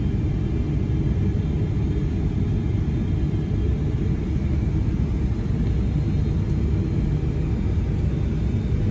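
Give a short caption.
Steady cabin noise inside a Boeing 777-300ER on final approach: a low, even rumble of airflow and the GE90-115B engines, heard from a window seat beside the engine, with faint high tones over it.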